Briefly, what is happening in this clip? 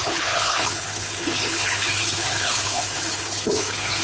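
Chicken curry sizzling in a nonstick wok while it is stirred with a wooden spatula, the water let out by the tomatoes cooking off. A few short knocks come from the stirring.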